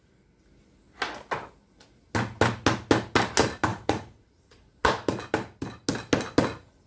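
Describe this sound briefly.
Metal meat mallet pounding pieces of beef on a cutting board to tenderize them.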